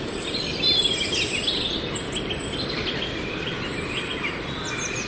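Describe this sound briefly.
Outdoor ambience: a steady low background noise with scattered bird chirps and calls.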